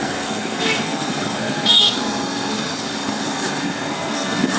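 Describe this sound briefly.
Busy street ambience at a night fair: a steady din of distant voices and traffic, with a few brief sharp sounds.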